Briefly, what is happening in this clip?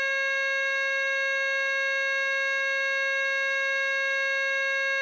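Small tabletop 10-port siren, run by an electric motor, holding one steady tone at full speed.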